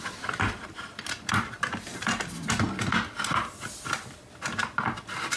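Irregular small clicks and knocks of an LED wall light fitting being handled and pushed into position against the wall over its mounting bracket.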